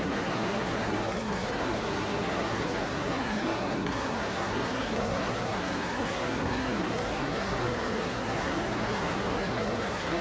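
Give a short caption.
Loud, unchanging rush of airflow and twin 90 mm electric ducted fans in flight, heard from an onboard camera at the nose of a large radio-controlled model jet.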